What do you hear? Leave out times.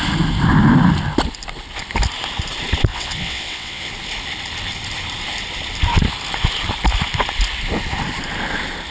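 Kiteboard skimming over choppy sea: the board slaps the chop again and again, with spray and wind noise between the hits.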